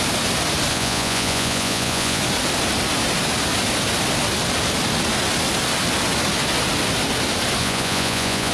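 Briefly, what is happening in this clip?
Loud, steady rush of a whitewater mountain river pouring over rapids and a waterfall, unbroken throughout.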